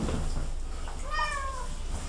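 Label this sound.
cat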